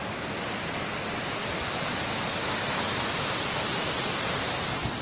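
Steady rush of fast whitewater from the river and waterfall at Sahalie Falls, with a couple of sharp clicks near the end.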